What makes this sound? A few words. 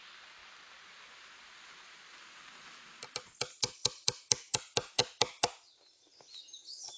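woodworking tools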